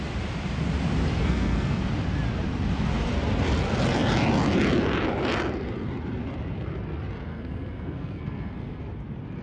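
Blue Angels F/A-18 Super Hornet jets flying past: a jet roar that builds, peaks about four and a half seconds in, then drops off sharply and leaves a fading low rumble.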